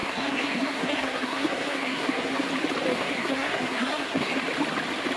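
Forest stream water flowing, a steady, even rush with no breaks.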